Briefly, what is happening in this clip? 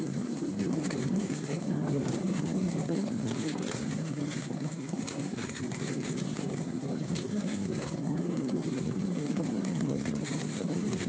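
Wind buffeting the microphone of a camera carried on a moving bicycle, heard as a steady, loud rumble without a break.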